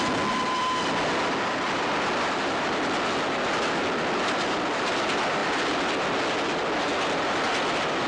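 Express steam train rushing through the station without stopping: its whistle holds one steady note that breaks off about a second in, then the loud, even rush and rattle of the train passing close by.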